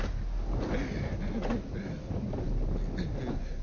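Alpine coaster cart running fast along its steel pipe rail: the wheels rumble and rattle steadily along the track.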